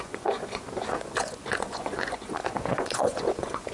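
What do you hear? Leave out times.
Close-miked chewing of a mouthful of soft, cream-layered rainbow crepe cake: a dense, uneven run of small moist mouth clicks and smacks.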